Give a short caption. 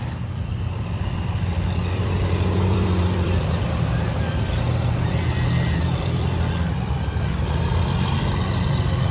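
Lifted diesel mud trucks' engines running as they churn through deep mud.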